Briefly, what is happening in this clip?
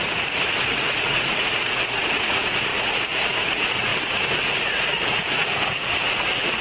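Creek water rushing down a natural rock water-slide chute, a shallow cascade close by, in a steady, unbroken rush.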